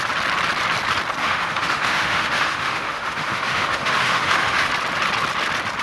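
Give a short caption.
Passenger train running at speed, heard from an open coach window: a steady, loud rush of wheels on the rails mixed with passing air.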